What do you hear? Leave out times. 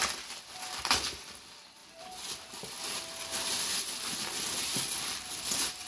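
Plastic bubble wrap crinkling and rustling as it is pulled and torn open by hand, first in several separate bursts.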